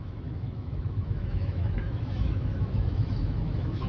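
Microphone handling noise at a lectern: a loud, low rumbling with faint rustle, as the microphone and lectern are touched and bumped; it stops abruptly just after the end.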